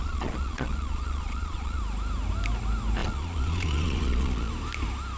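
A police-style siren in yelp mode, rising and falling quickly about three times a second, over the low rumble of a car engine that swells in the second half. A few short, sharp sounds cut in about a second in, about three seconds in and near the end.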